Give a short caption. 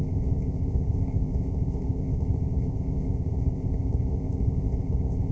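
LS 6.0-litre V8 engine idling steadily, warming up after a cold start.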